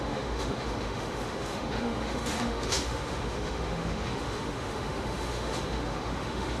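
Convenience store room tone: the steady hum of air conditioning and refrigerated display cases, with two short sharp clicks about two and a half seconds in.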